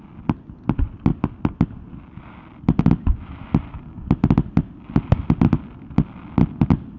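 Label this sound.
fireworks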